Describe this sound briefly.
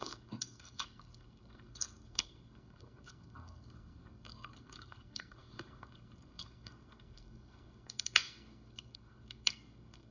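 Eating snow crab legs: the shells snap and crack as the meat is pulled out, mixed with chewing. The snaps come scattered.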